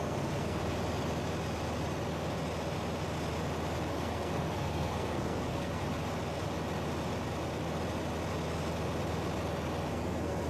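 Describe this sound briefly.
Light aircraft's engine and propeller running steadily, heard inside the cockpit in cruise flight.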